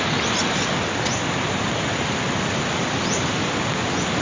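Tropical forest ambience: insects keep up a steady high-pitched trill, a few faint short bird chirps come through, and an even hiss of background noise sits underneath.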